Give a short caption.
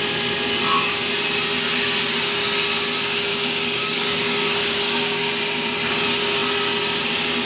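Sawmill band saw running steadily as it cuts lengthwise through a terap log, a fibrous timber.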